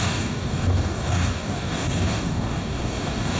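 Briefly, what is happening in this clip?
Two grapplers scuffling on a mat: bodies and limbs rustling and shifting, with a few soft thuds.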